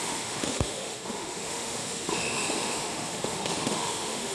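Indoor tennis court sound: a steady hall noise, with one dull ball thump about a second in and a couple of faint, sharp tennis ball hits later on.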